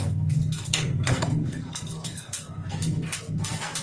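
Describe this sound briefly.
Metal utensils, a fork and a ladle, clinking and scraping against an aluminium pot while stirring squash soup, with many quick knocks.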